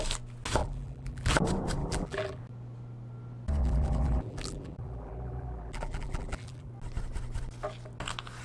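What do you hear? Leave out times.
Chef's knife chopping on a wooden cutting board: irregular sharp knocks and taps with some scraping, over a steady low hum.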